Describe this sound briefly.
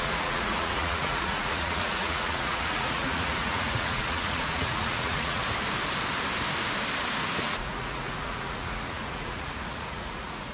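Loud, steady rushing of water: the sea on a rocky shore and a stream cascading down a stone channel.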